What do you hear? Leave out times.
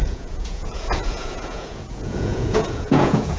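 Footsteps on a hardwood floor and the knocks and thumps of a wooden chair being carried and set down on it.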